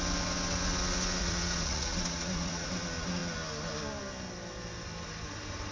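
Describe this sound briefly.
Onboard sound of an IndyCar's Honda 2.2-litre twin-turbo V6 pulling hard at high revs down a straight.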